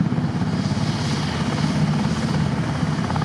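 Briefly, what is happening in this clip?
NH90 helicopter hovering low, its main rotor beating rapidly over the steady run of its twin turboshaft engines.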